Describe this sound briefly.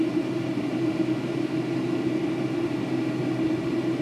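Steady in-flight cabin noise of a Boeing 757-200 heard from inside the passenger cabin: the engines' constant drone with a rush of airflow, holding an even level with no change in pitch.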